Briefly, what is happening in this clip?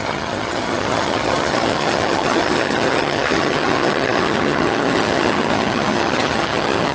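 Freight train passing close by.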